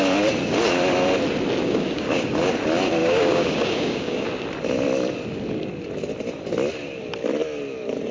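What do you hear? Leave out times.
Enduro dirt bike engine heard close up from on board, its revs rising and falling constantly as the rider works the throttle over rough, rocky trail. Scattered knocks and clatter from the bike hitting rocks and ruts run through it.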